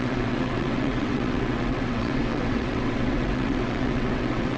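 Steady mechanical hum of a running motor, an even low drone that does not change.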